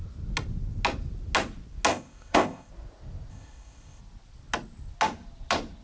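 Hammer blows on the timber floor frame, a steady run of five strikes about two a second, then after a pause three more, over a low steady rumble.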